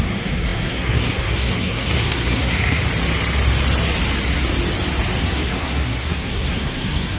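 Steady outdoor street ambience: an even noise with a heavy low rumble and no distinct events.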